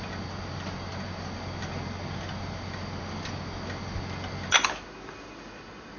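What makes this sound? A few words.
broiler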